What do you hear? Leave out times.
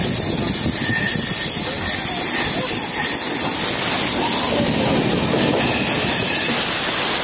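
Passenger train running, heard from on board: a steady rumble of wheels on rail with rushing air.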